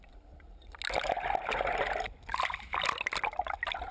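Water splashing and bubbling around a GoPro held at and just below the surface, muffled by the waterproof housing. It is quieter for the first second, then breaks into a quick run of crackling splashes.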